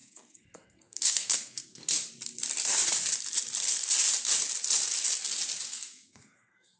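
Plastic shrink-wrap being slit and peeled off a DVD case, crinkling for about five seconds from about half a second in, after a few light clicks.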